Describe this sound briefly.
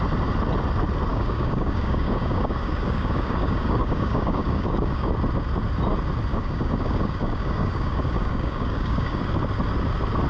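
BMW F 850 GS motorcycle on the move at a steady pace: constant wind rush over the microphone with the engine running underneath, without let-up.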